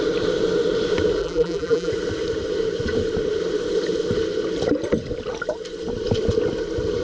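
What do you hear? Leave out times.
Pool water churned by swimmers' fins and bubbles, heard underwater: a steady muffled rushing wash with a steady hum underneath and a few knocks.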